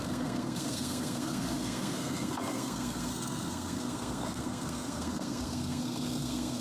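Traeger pellet grill running with a steady hum, over an uneven low rumble. A single light clank about two and a half seconds in as the chicken is lifted off the metal grate with tongs.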